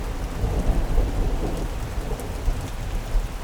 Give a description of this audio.
A thunderstorm with heavy rain that almost washed out my recording kit. Recorded with a Sound Devices Mix Pre 6 II and 2 Sennheisre MKH 8020s.